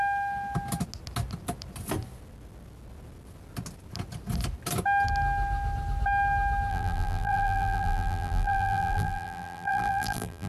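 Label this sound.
car engine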